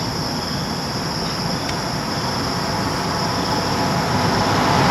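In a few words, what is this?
insects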